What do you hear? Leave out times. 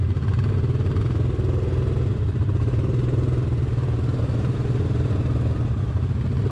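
ATV engine running steadily as the quad is ridden along a rough, muddy trail.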